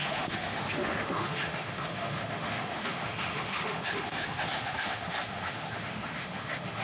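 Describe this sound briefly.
Two large dogs panting hard while play-fighting, with frequent short clicks and scuffs throughout.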